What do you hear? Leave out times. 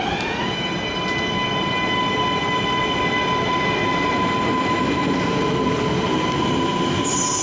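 CP series 3400 electric multiple unit moving off.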